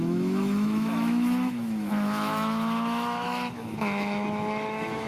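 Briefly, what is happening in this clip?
Rally car engines at full throttle: one car pulling away, its revs climbing and dropping at each gear change.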